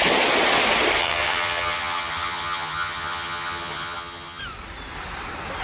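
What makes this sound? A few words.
ocean waves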